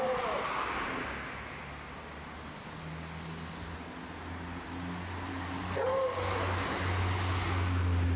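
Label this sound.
dog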